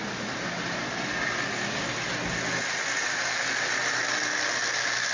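Marx toy O-gauge steam locomotive with a Marx double-reduction electric motor running on tinplate three-rail track at 40% power, pulling four passenger cars: a steady whir of motor gears and rumble of wheels on the rails. It grows louder from about halfway through as the train comes past.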